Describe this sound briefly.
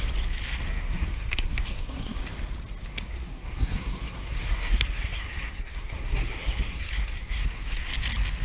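Water rushing and splashing along a plastic fishing kayak's hull as a hooked stingray tows it, over a steady low rumble of wind buffeting the action camera's microphone.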